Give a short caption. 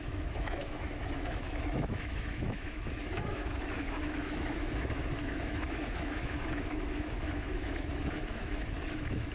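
Mountain bike ridden fast over rough trail: wind buffeting the camera's microphone, with the bike rattling and knocking over bumps.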